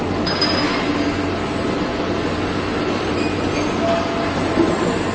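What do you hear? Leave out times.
Steady machinery noise of a car body-shop robotic welding line running.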